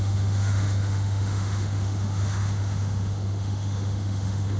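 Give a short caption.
Tractor engine running at a steady speed while pulling a Kuhn FBP 3135 baler-wrapper, with a constant low hum and a regular clatter from the machinery. It grows slightly fainter as the rig moves away.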